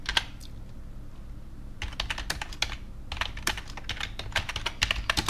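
Typing on a computer keyboard: a few keystrokes early on, then a quick run of keystrokes from about one and a half seconds in as a web search query is typed.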